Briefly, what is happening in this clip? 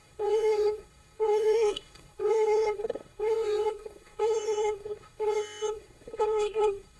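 Telephone busy tone from a Siemens phone handset on a blocked call.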